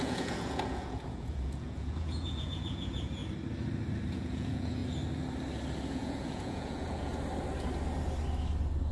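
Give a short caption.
Steady rumble of passing road traffic, swelling and easing as vehicles go by. Small birds call over it.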